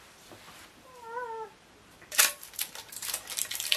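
A short wavering meow-like cry about a second in, then a quick run of clicks and rattles as the metal end cap of a cardboard mailing tube is handled and pried open.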